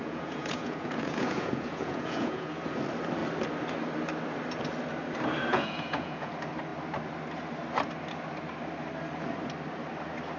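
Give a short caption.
Hands working inside a car dashboard's glove-box opening: scattered clicks and knocks of plastic and metal parts with bouts of rustling.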